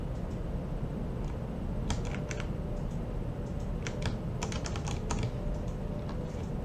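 Light clicks of computer keys: a few about two seconds in, then a quicker run of about seven a couple of seconds later, over a steady low room hum.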